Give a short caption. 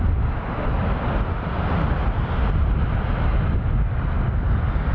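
An Airbus A330-300's Rolls-Royce Trent 700 jet engines rumbling as the airliner rolls out after touchdown on a wet runway.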